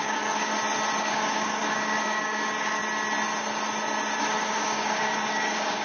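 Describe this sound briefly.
CNC key-cutting machine running, its high-speed milling spindles whining steadily as they cut key blanks.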